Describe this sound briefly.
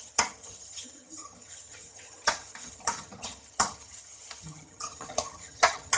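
Metal spatula stirring and scraping fried rice in an aluminium pan.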